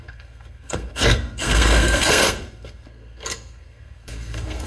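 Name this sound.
power tool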